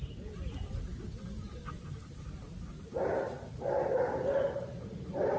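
A dog vocalizing in three short bursts over the last few seconds, the middle one the longest, at about a second.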